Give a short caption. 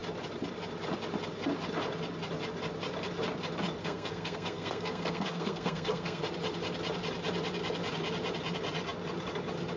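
Small animal-feed pellet mill running steadily, its motor and die rattling quickly as mixed feed is pressed through and extruded as pellets.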